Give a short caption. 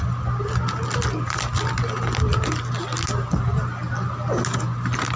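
Scattered light clicks and short crinkling noises, as of something being handled, over a steady low hum.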